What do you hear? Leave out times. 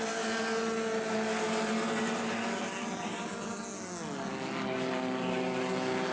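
Several four-cylinder dirt-track race cars running around the oval, their engines overlapping.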